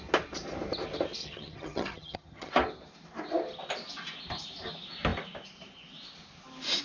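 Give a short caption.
Scattered light metallic clicks and knocks from a hand tool working on a classic Mini's boot lid fittings, with birds chirping faintly in the background.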